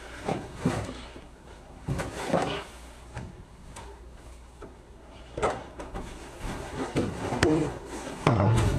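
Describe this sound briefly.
A one-piece fiberglass truck front clip being lifted, shifted and set down on a wooden trailer deck: a string of irregular hollow thumps, knocks and scrapes.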